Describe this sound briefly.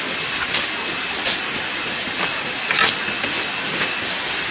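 Steady high chirring of insects.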